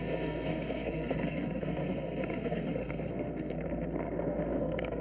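Radio-controlled model plane's motor and propeller running, heard from a camera on the plane over a steady rush of air; the high whine cuts off about three seconds in, leaving the air rush.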